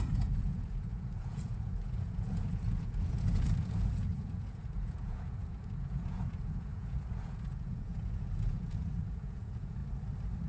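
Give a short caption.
Steady low road and engine rumble of a car driving, heard from inside the cabin, with three brief sharp clicks or knocks.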